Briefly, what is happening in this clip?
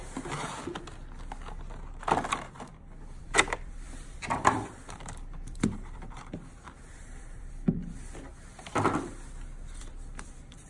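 Cardboard box and clear plastic tray of a trading-card guild kit being unpacked by hand: irregular rustling, crinkling and scraping, with short sharp clicks and taps as pieces are pulled out and set down.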